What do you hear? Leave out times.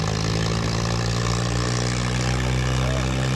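Tractor diesel engines of a New Holland 3630 Super and a Swaraj 744 FE straining against each other in a tug-of-war, at full throttle under heavy load. The engine note runs steady.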